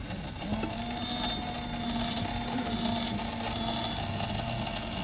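Small electric motor whirring steadily inside a battery-powered novelty coin box, running its mechanism to take the penny set on its lid; it starts just after a light click.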